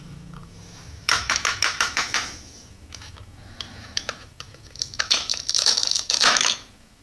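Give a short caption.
Plastic toy knife cutting velcro-joined plastic toy fruit on a plastic cutting board. A quick run of about eight light plastic clicks comes first.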